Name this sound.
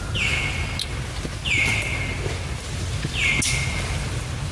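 animal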